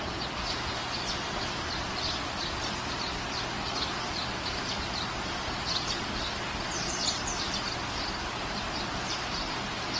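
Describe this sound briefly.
Small birds chirping repeatedly over a steady background hiss.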